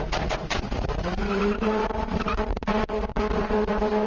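A racing engine under power: a quick run of sharp cracks in the first second, then the engine note rises and holds high and steady.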